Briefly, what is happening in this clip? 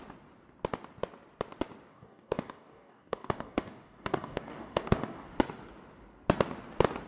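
Fireworks going off.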